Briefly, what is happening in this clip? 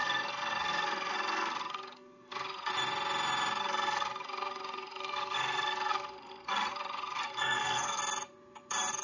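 Xhorse Condor XC-009 key cutting machine's motor-driven cutter wheel cutting a brass Sargent key blank: a loud, ringing screech broken by a few short gaps.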